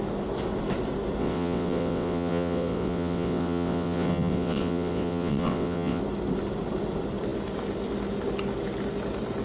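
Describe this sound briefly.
A pot of soondubu-jjigae (spicy soft tofu stew) bubbling at a steady simmer.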